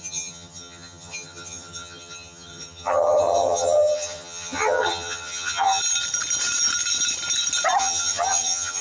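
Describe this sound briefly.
Beagles baying.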